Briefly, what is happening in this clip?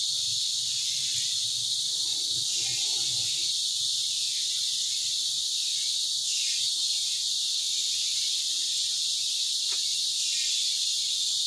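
Dense chorus of forest insects, crickets among them, making a steady high-pitched buzz.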